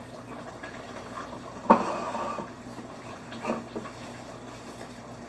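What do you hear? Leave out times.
Long wooden paddle stirring and mashing thick asida dough in a steel pot, with wet sticky churning and a few knocks of wood against the pot.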